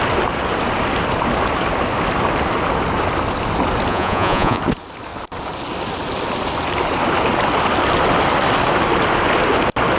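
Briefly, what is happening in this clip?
Steady rush and slosh of floodwater as a car drives slowly through a flooded road, water pushed by the tyres and against the body.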